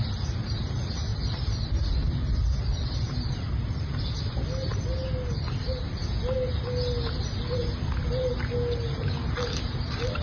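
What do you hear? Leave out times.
Outdoor ambience of birds calling.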